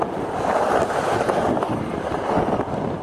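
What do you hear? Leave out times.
Skateboard wheels rolling over concrete ramps and bowl walls in a steady rumble, with a few sharp clacks of the board and trucks striking the concrete.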